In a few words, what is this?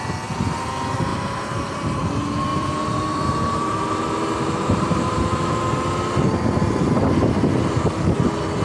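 electric motorbike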